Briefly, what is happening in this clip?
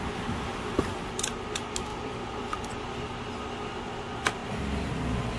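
Screwdriver and small metal parts clicking and clinking against DIN-rail circuit breakers and a perforated steel mounting plate as crimped wires are fitted and terminal screws tightened, over a steady room hum.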